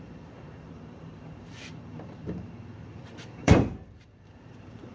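Bonnet of a Maruti Suzuki Alto K10 slammed shut: one loud bang about three and a half seconds in, after a couple of lighter knocks.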